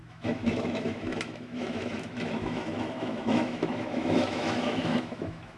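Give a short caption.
Handling noise inside a rusted sheet-metal firebox.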